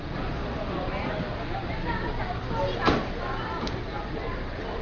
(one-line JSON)
{"title": "平鎮黃昏市場, Pingzhen Dist. - Traditional market", "date": "2017-08-04 16:31:00", "description": "Traditional market, Traffic sound", "latitude": "24.91", "longitude": "121.21", "altitude": "176", "timezone": "Asia/Taipei"}